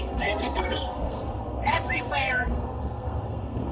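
Steady low road and engine rumble heard from inside a car moving at highway speed. Brief high-pitched voices come twice, near the start and about two seconds in.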